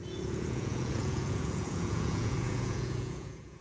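Motor scooter engine running as it passes along a street, with traffic noise; it fades away near the end.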